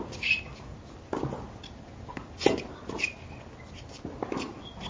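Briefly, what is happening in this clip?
Tennis rally on a hard court: a string of sharp racket-on-ball strikes and ball bounces, the near player's strokes the loudest, with short high squeaks of shoes on the court between them.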